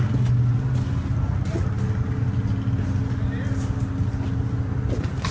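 A steady low hum runs throughout, with a few faint clicks and light steps.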